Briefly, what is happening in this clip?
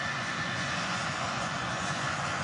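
Airbus A320-family airliner's twin jet engines spooling up to takeoff power.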